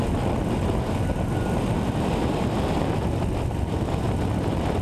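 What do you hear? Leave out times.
Motorcycle riding at a steady cruising speed: the engine hums steadily under heavy wind rush over the microphone.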